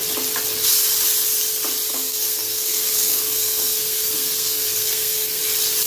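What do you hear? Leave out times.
Bata fish frying in butter and oil in a shallow pan: a steady sizzle. A few sharp clicks come as a spatula turns the fish against the pan. A steady faint hum runs underneath.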